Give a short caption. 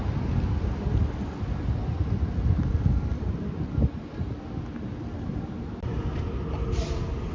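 City street traffic on wet pavement: passing vehicles with a constant low rumble and tyre noise.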